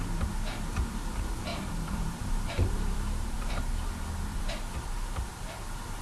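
Regular ticking, about one tick a second, over a low steady hum.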